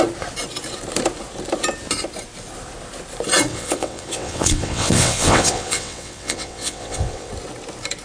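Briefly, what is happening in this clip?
Small clicks and rustles of a wire harness being handled.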